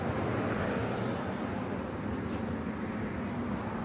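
Steady hum of road traffic from a nearby highway.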